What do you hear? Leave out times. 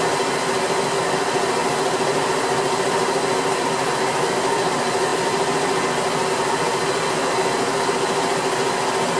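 Steady hum and hiss with a couple of fixed tones, like a small motor or fan running. It does not change at all.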